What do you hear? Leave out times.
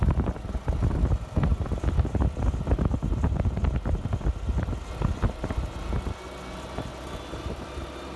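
The small four-cylinder engine of a vintage Morris Minor Semi-Sports open tourer running while driving along a lane.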